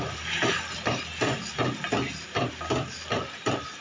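Wooden spatula stirring a simmering rose-petal syrup in a metal pot, scraping against the pot in a regular rhythm of about three strokes a second.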